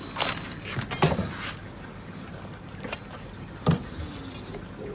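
Large chef's knife cutting the butcher's string off a smoked stuffed chicken on a wooden board: a handful of short, sharp snips and clicks, about five spread over the seconds.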